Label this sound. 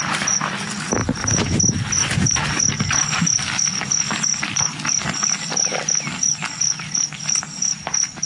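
utensils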